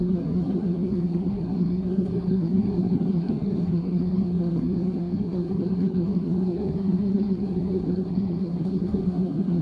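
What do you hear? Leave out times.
Steady cabin noise inside an Airbus A320-214, its two CFM56-5B engines running at an even power with a constant hum and a steady mid-pitched tone above it.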